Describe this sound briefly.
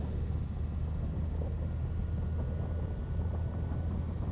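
Steady low rumble of a car driving along a road.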